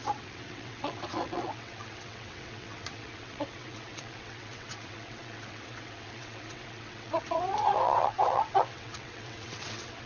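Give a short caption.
Young Rhode Island Red hens clucking softly in short bouts.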